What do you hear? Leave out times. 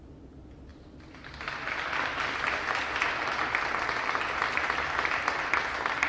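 Audience applauding.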